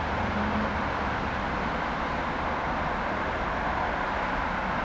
Lithuania, Kedainiai, traffic in the distance
just some traffic
18 November